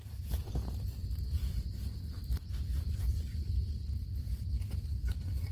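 A knife digging and scraping in damp soil to lift a termite mushroom out of the ground: scattered small scrapes and clicks over a steady low rumble and a steady high hiss.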